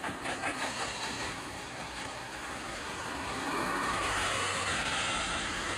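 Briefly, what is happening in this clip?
GWR 0-6-0 pannier tank steam locomotive working an autotrain.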